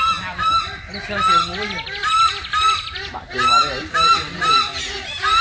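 Loud goose-like honking bird calls repeated about once or twice a second, with softer, wavering calls from other birds underneath and a brief rapid ticking trill in the middle.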